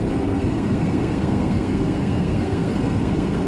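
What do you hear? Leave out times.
Steady cabin noise inside a Boeing 757 during the descent on approach to landing: a low, even drone from the jet engines and the air rushing past the fuselage, with a faint steady high whine above it.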